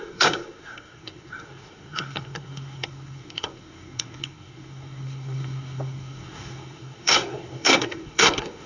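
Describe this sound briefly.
Hammer striking a steel bolt to drive it out of a tractor's three-point lift arm, metal on metal.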